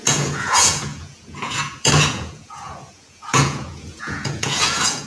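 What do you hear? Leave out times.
Metal potato masher mashing boiled potatoes in a non-stick pot.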